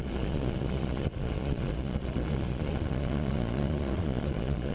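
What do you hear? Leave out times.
Motorcycle engine running at road speed.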